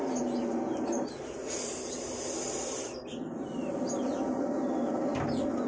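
King cobra growling: three long, low, hissing growls with short breaks between them, the last the longest, a threat display while it fights another snake. A sharp knock about five seconds in.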